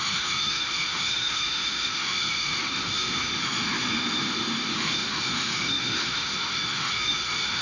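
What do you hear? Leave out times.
Skull Shaver Pitbull Platinum Pro electric head shaver running as it is drawn over the scalp.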